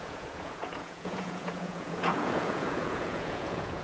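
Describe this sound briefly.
Sea water washing along the hull of a sailboat under sail, with wind on the microphone.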